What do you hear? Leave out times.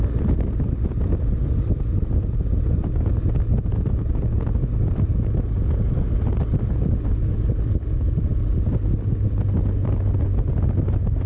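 Wind rushing over the microphone of a BMW adventure motorcycle riding at steady road speed, with the engine running low underneath.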